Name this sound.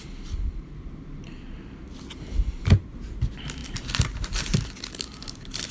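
card pack wrapper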